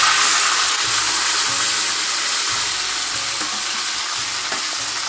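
Wet ground masala gravy tipped into hot oil in an iron kadhai, sizzling. The sizzle starts suddenly and loudly, then slowly dies down.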